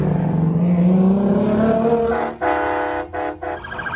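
Car engine revving up, rising in pitch, then a car horn honked twice. A high steady tone starts near the end.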